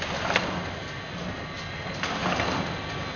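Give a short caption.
Automatic carton packing machine for 200 g detergent cartons running through its cycle.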